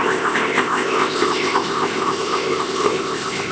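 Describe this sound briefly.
N-scale model trains running on a DC-wired layout: a steady whirr of small motors and wheels on track.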